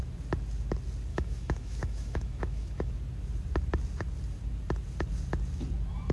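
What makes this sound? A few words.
keyboard typing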